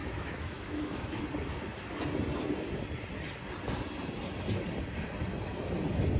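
Freight train tank cars and covered hoppers rolling past close by: a steady rumble of steel wheels on rail with a few sharp clacks over the rail joints. It grows louder near the end.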